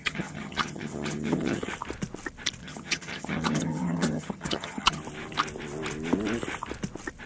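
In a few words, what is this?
dog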